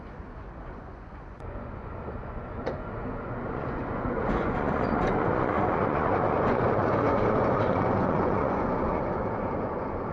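Diesel engine of a Deutsche Reichsbahn class 112 (V100) diesel-hydraulic locomotive running. It grows louder to a peak about six and a half seconds in, then eases off. A few sharp clicks come around the middle.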